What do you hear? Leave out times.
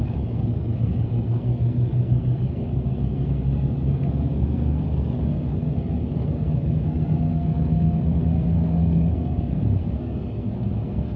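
Scania K380 coach's rear-mounted DC12 inline-six diesel running steadily under way at road speed, heard from inside the passenger cabin as a continuous low drone.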